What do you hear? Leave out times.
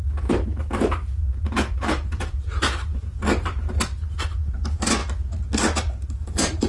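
Wood chisel pushed by hand into MDF, paring out the corners of a notch.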